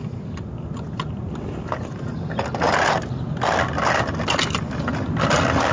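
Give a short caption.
Toy front-loader garbage truck pushed by hand over rough concrete.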